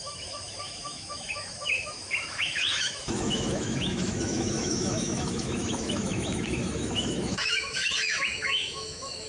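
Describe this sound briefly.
Birds chirping in short scattered bursts over a steady high-pitched insect drone, with an evenly pulsing call underneath.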